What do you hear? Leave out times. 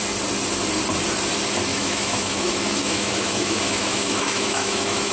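Food sizzling steadily as it fries in a pan, stirred with a metal spatula, with a few light knocks of the spatula against the pan.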